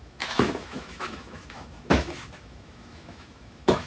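A cardboard box being handled and moved: three short knocks about a second and a half apart, with a light rustle of cardboard after the first.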